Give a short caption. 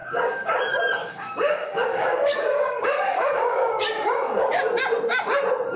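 Many kennelled dogs barking at once in a loud, dense, overlapping chorus.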